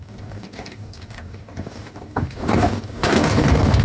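Domestic pigeons cooing in a wooden loft. About three seconds in, a pigeon takes off, with a loud, rapid flurry of wingbeats lasting about a second.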